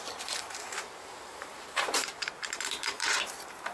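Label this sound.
metal parts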